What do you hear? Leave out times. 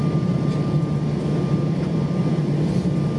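Steady cabin noise of an Airbus A320-232 on the ground with its IAE V2500 engines idling: a constant low hum with a thin, unchanging whine above it.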